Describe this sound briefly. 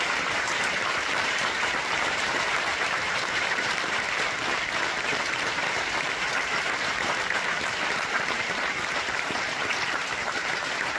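A large audience applauding, dense and steady.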